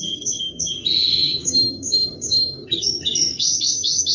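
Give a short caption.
Canary singing.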